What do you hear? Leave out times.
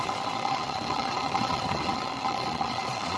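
Fishing boat's engine running steadily under way, with a high whine that wanders in pitch.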